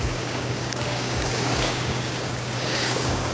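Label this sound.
waves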